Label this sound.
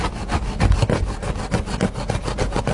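blade cutting fabric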